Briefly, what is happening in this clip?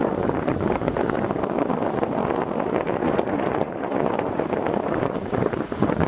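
Rushing floodwater of a swollen river, overlaid by wind buffeting the microphone in constant crackling gusts.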